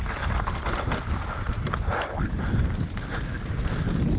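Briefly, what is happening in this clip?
Mountain bike riding fast down a dirt singletrack: wind rushing over the camera microphone with the rumble of knobby tyres on dirt, and frequent rattles and clicks from the bike over roots and rocks.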